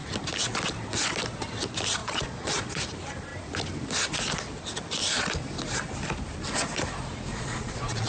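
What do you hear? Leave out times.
Baseball cards being handled and sorted.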